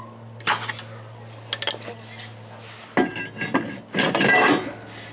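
New cast-iron rear brake drum clanking and scraping as it is pushed over the hub and the brake shoes to test its fit, ringing metallically, with a few light metal clicks first from a screwdriver on the star-wheel adjuster.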